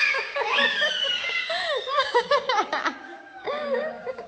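Young children squealing and laughing excitedly, with a run of quick giggles about halfway through.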